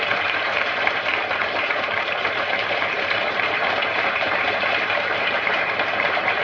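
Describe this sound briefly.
A steady buzzing hiss with a faint low hum under it, left after the band stops playing.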